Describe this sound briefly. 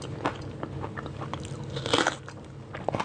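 Close-up mouth sounds of eating rice with dal and mashed bhorta by hand: steady chewing with many small moist clicks and smacks, and a few louder bites.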